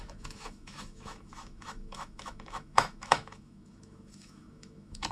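Small T6 Torx precision screwdriver working the fan screws out of a Mac mini: a run of light clicks and scratches of the bit in the screw heads, with two sharper clicks about three seconds in.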